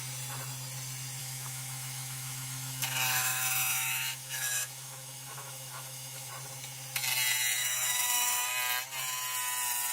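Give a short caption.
Wood lathe motor starting up and running with a steady hum, while a hand-held turning tool cuts a spinning jatoba blank.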